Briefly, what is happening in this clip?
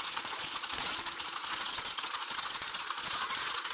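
Container freight train passing close by: a loud, steady metallic clatter and rattle of steel wheels running over the rails.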